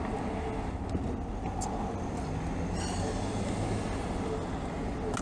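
Steady low rumble of street traffic, with a single sharp click near the end.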